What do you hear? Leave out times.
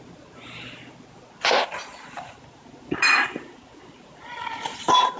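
Sharp clinks and knocks of a metal measuring cup, a glass mixing bowl and a glass jar being handled, some with a short ringing tone, about seven in all.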